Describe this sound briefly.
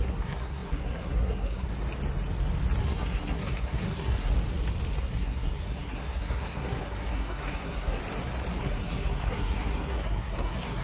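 Heavy rain and wind beating on a moving Toyota, heard from inside the cab, over a low steady rumble of engine and tyres.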